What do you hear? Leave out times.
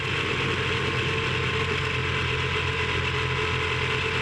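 Quarter midget race car's small engine running steadily at speed, heard from on board, its note dipping and rising only slightly.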